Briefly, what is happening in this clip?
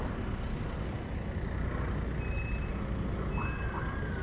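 Steady street traffic noise.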